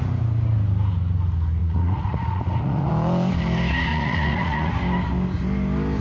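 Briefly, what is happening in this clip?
Third-generation Pontiac Firebird driven hard through an autocross course: the engine revs climb and drop several times, with the tires squealing in the corners.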